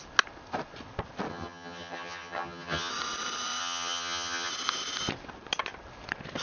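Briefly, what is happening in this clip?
Light clicks and knocks of plastic parts being handled.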